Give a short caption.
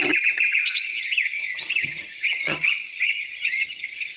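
Small birds chirping and trilling over and over.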